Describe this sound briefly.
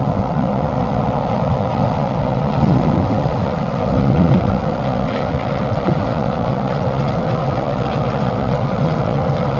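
A loaded dump truck's diesel engine pulls away.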